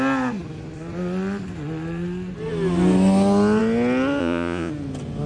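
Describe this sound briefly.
Motorcycle engine revving hard and held high, its pitch swinging up and down and dropping sharply several times before climbing back.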